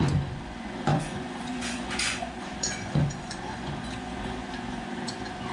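Tableware knocking on a table: three sharp knocks, just after the start, about a second in and about three seconds in, over a steady low hum.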